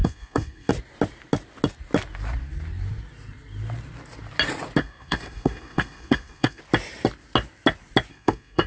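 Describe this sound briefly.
Chopping.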